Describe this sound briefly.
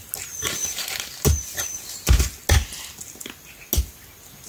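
A dozen or so sharp blows of a hand tool on wood, at uneven intervals, as work goes on building a hut.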